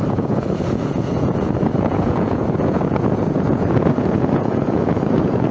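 Steady wind rush over the microphone of a moving motorcycle, mixed with road and engine noise.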